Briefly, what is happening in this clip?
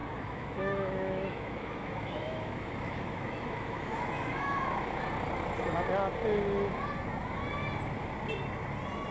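Slow, congested street traffic: cars and minibuses running close by with a steady low engine rumble, with people talking over it.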